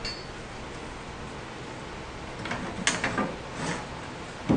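Deck boards and hand tools being handled on a fiberglass boat deck: a short click at the start, a run of clattering knocks about three seconds in, and a dull thump near the end.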